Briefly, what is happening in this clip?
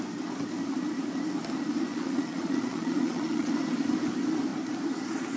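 A steady low mechanical hum with a faint high whine.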